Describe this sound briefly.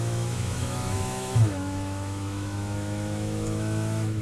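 Porsche Cayman 981's naturally aspirated flat-six, heard from inside the race car's cabin, revving up hard under full acceleration.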